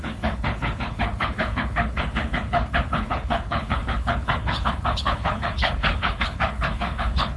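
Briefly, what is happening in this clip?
JS-class 2-8-2 steam locomotive hauling a train of empty coal wagons, approaching with a fast, even rhythmic clatter that grows steadily louder.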